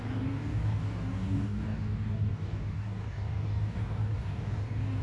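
Ford GT's twin-turbo V6 accelerating down the road, its engine note rising through the first couple of seconds over a steady low drone.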